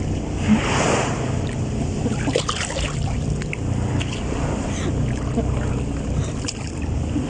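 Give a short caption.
Shallow sea water lapping and splashing close to the microphone, under a steady low rumble of wind and surf.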